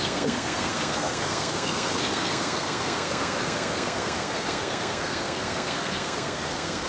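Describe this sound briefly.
Steady rushing of a waterfall pouring over rock into a pool.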